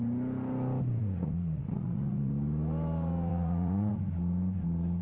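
UAZ off-roader's engine revved hard at full throttle while its wheels spin in deep mud. The engine pitch climbs, dips about a second in, rises again and holds high, then drops and wavers near the end.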